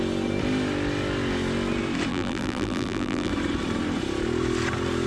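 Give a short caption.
Motorcycle engine running under way, held at steady revs.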